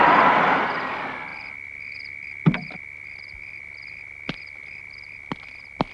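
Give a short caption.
Night ambience of crickets and frogs.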